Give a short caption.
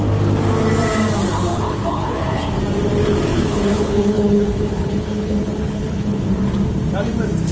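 Go-kart engine running steadily.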